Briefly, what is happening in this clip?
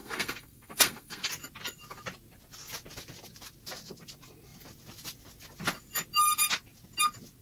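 Irregular clicks, knocks and metallic rattles as a sheet of quarter-inch drywall is handled on a drywall lift and cranked up against the ceiling. A few sharp knocks stand out.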